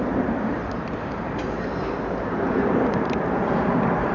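Airbus A330 airliner passing overhead on approach with its landing gear down, a steady jet engine noise that grows louder about two and a half seconds in as it comes closer. A few faint ticks.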